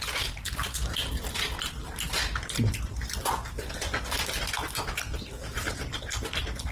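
People eating fried chicken: faint chewing with many small, irregular crunches and mouth clicks.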